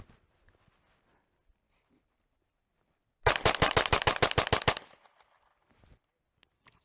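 Ruger PC Carbine 9mm semi-automatic rifle fired as fast as the trigger can be pulled: a rapid string of shots, about ten a second, lasting about a second and a half, starting midway through. The carbine cycles the whole magazine without a malfunction.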